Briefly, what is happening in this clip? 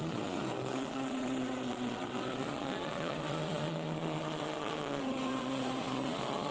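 Tractor engine driving a Fimaks MC10X forage harvester as it cuts and chops standing maize for silage: a loud, steady machine drone whose pitch sags and recovers a few times.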